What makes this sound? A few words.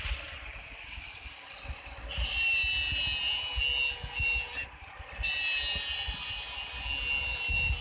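angle grinder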